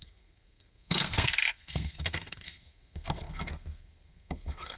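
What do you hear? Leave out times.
Hand work on the clutch housing parts.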